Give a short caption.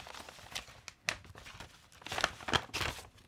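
Paper rustling and crinkling as a white envelope and the folded sheets inside are handled and unfolded, in uneven bursts with a few sharper crackles.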